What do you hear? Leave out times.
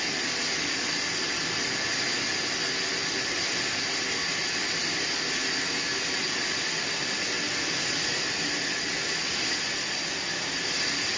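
Horizontal band sawmill blade sawing lengthwise through a padouk log: a loud, steady hiss and whine of the running blade and its drive, with several high steady tones.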